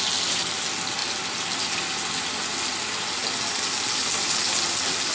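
Snapper shallow-frying in hot oil in a pan: a steady sizzle with fine crackles.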